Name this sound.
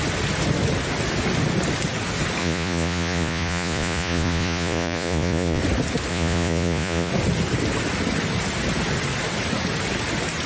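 thunderstorm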